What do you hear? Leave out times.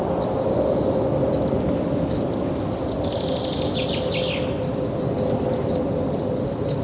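Looped recording of birdsong.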